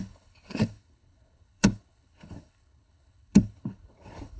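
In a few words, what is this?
tool strikes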